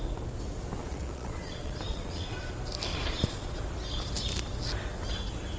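Mangrove forest ambience: a steady high-pitched insect drone, with faint bird chirps now and then and a low rumble underneath.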